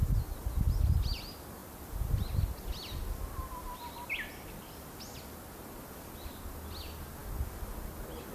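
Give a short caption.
Small birds chirping with short, quick calls, some falling in pitch, scattered throughout.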